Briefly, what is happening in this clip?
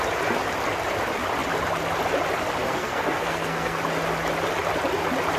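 Shallow trout stream rushing and burbling over rocks in a steady riffle, with a faint low hum that comes and goes underneath.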